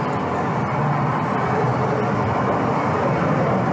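Audience murmuring: a steady blur of many voices talking at once, with no single speaker standing out.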